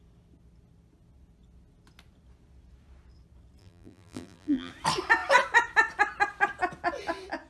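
A person laughing hard in a rapid run of pulses, about five a second, starting about four and a half seconds in and cutting off suddenly near the end.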